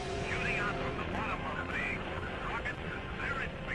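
Rocket launch rumble, a steady noisy roar, with thin, indistinct radio voice chatter over it throughout.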